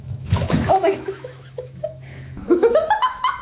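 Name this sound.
laughter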